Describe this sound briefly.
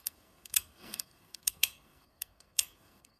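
Antique Lefaucheux Triple Action revolver being worked by hand: irregular sharp metallic clicks as the hammer, trigger and cylinder are cycled, the action working badly.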